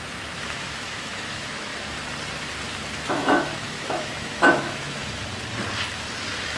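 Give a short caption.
Kwetiau flat rice noodles sizzling in oil as they are stir-fried in a nonstick wok.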